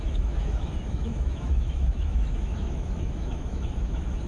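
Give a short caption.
Birds chirping here and there over a steady low rumble of outdoor ambience.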